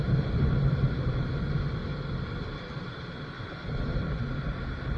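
Wind buffeting the microphone: an uneven low rumble that swells and fades.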